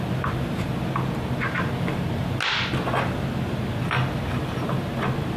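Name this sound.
palm router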